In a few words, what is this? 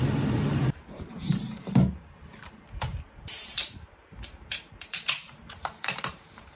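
clicks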